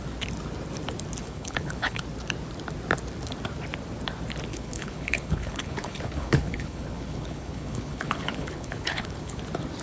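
Toy poodle puppy gnawing a hard dental scaling chew: faint, irregular crunchy clicks of its teeth on the chew, working it on alternate sides of the mouth.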